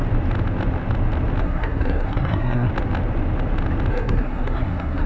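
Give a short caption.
A car driving at a steady pace, with a continuous low rumble of engine and tyre noise and many faint small ticks and knocks from the road surface.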